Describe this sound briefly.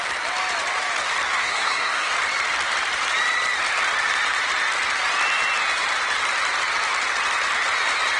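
Audience applauding and cheering in a steady wash, with short high-pitched cries rising and falling over it.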